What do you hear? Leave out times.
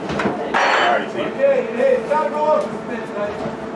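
Metal knocks and clanks on an aircraft's riveted airframe as a crew works the wing box into alignment with the fuselage.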